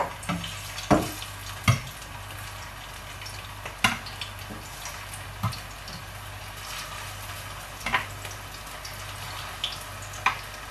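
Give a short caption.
Beef pieces sizzling faintly as they brown in a hot frying pan, with scattered sharp clicks of metal tongs against the pan and the glass bowl as pieces are laid in one at a time. A faint steady low hum runs underneath.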